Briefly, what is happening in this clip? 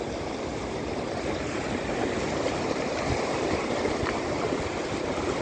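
Small sea waves washing in over a rocky, pebbly shore.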